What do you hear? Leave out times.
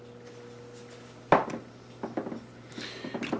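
Glass mason jar packed with cucumbers in brine being handled as fingers push the cucumbers down under the liquid.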